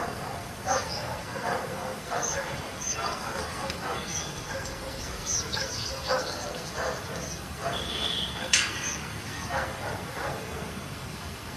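A dog barking repeatedly, with many high, quick bird chirps over it. A sharp click comes about eight and a half seconds in.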